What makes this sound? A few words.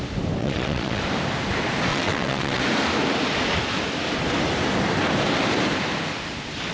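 ocean waves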